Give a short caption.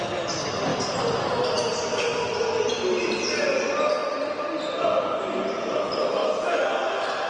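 Live basketball game sound in a large hall: the ball dribbling on the hardwood court and sneakers squeaking as players move, over the steady murmur of indistinct voices from players and crowd.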